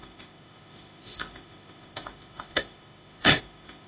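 A few faint, irregular computer keyboard keystrokes, the loudest about three and a half seconds in.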